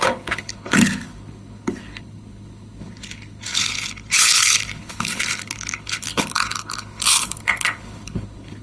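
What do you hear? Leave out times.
Small plastic beads and sprinkles rattling and spilling out of a plastic toy case onto slime, with clicks and scrapes of the case being handled.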